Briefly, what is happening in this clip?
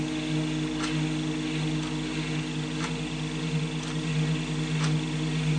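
Stepper motor of a hobby CNC machine driving the carriage along the X-axis lead screw at a steady speed, giving an even hum of several tones with a few faint ticks.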